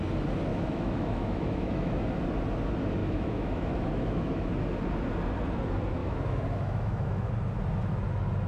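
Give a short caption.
Tractor engine running steadily under load, heard from inside the cab while it pulls a working big square baler.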